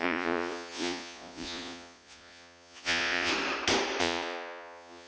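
Carpenter's hammer knocking on wood: a string of sharp knocks, the loudest about three and four seconds in.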